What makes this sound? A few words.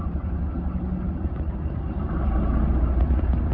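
railcar engine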